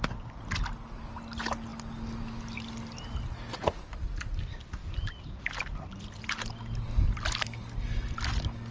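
Water sloshing and splashing in short bursts as a hand rummages through sea grapes in a shallow rock pool, under a steady low motor hum that fades out midway and comes back near the end.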